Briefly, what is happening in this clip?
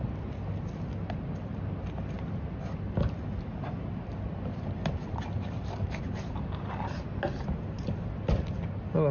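A thin boning knife cutting meat from a hare saddle on a plastic cutting board: quiet slicing with a few sharp clicks and knocks of the blade against board and bone.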